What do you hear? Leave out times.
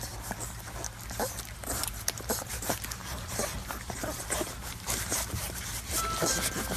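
Two-week-old Fila Brasileiro–English Mastiff hybrid puppies suckling: a busy, irregular patter of small wet clicks and smacks from many mouths at the teats.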